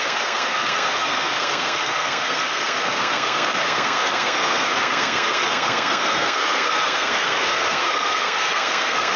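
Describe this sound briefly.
Steady rain falling, an even hiss with a steady high-pitched tone running through it.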